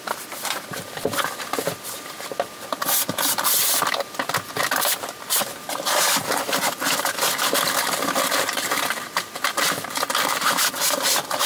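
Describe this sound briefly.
Rummaging through storage bins: irregular rustling, scraping and knocks as fabric cubes and a plastic tote are pulled out and searched.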